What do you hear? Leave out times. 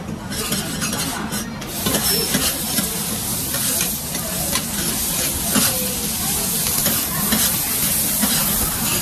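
Food sizzling in a hot wok as it is stir-fried, with a metal spatula scraping and clinking against the wok now and then.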